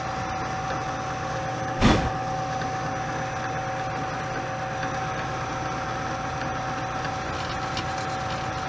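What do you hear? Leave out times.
Milling machine spindle running slowly on a variable-frequency drive with a steady whine.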